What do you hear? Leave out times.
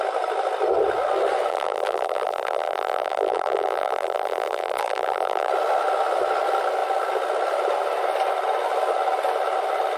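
Diesel engine of a JCB 3DX backhoe loader running steadily under digging work, heard thin with no bass. A few sharp knocks sound over it.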